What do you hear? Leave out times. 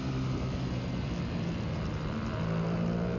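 Honda CBR125R's single-cylinder four-stroke engine running at high revs on track, heard on board. Its pitch climbs and drops back several times as the rider shifts gear and rolls off the throttle.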